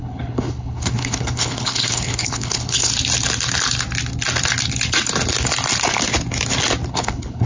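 Foil wrapper of a Panini Donruss Optic basketball card pack crinkling and tearing as it is ripped open and handled, a dense run of crackles that swells in the middle and dies away near the end.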